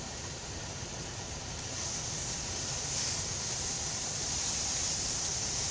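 Blended onion sizzling as it hits hot rice browning in a pot on the stove, the hiss getting louder about one and a half seconds in.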